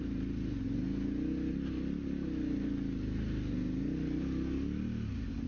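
Adventure motorcycle engine pulling under load up a slippery snow-covered dirt trail, its revs rising and falling as the rider works the throttle.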